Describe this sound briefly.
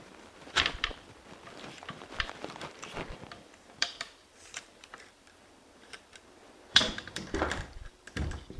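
Light metallic clicks and rattles of an RPK machine gun being handled and worked on at its buttstock end, scattered and irregular.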